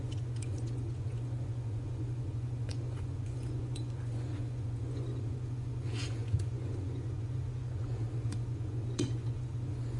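Scattered small clicks and ticks of a Glock slide's rear cover plate and spring-loaded plunger being handled and pressed with a small punch, the sharpest click about eight and a half seconds in. A steady low hum runs underneath.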